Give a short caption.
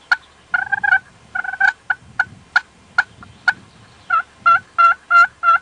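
Turkey calling.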